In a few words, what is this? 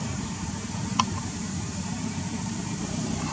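background noise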